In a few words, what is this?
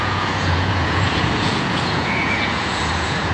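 truck engine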